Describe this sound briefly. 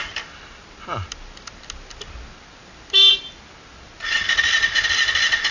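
KTM 350 EXC-F's electric starter whining as it cranks without the engine catching, in two stretches, with one short toot of the horn between them, the loudest sound. The engine quit when the horn was pressed and won't restart, which the owner puts down to a probably blown fuse and possibly bare wires.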